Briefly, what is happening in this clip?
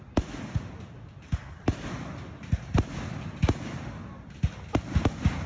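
Aerial fireworks firing.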